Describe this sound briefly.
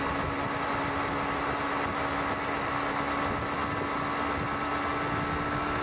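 Motorcycle engine running at road speed on the move, with wind and road noise.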